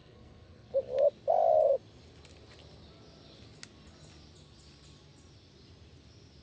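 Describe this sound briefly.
Spotted dove cooing.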